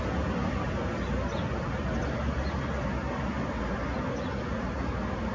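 Steady low rumble of distant city traffic, with a few faint high bird chirps scattered through it.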